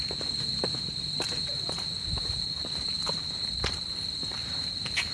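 Footsteps on a trail, irregular soft knocks, over a continuous high-pitched insect trill that holds one note throughout.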